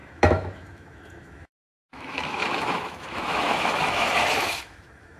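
A sharp knock near the start, then dry tricolour rotini pasta rattling out of a cardboard box into a pot for about three seconds.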